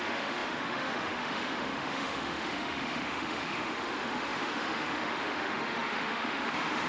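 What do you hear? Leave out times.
Steady wash of city street traffic noise, vehicles running past in a continuous rush with no single pass standing out.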